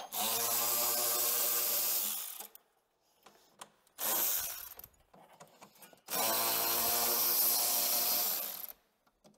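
Cordless electric ratchet motor whirring in three runs, a long one, a short one and another long one, as it backs out Torx fasteners holding a snowmobile front bumper.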